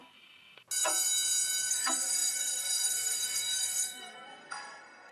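An electric bell rings steadily for about three seconds, starting about a second in and cutting off suddenly. Under it a clock ticks about once a second.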